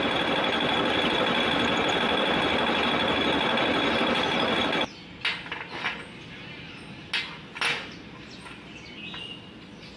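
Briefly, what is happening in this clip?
Metal lathe running while turning a steel gear, chips coming off the cut.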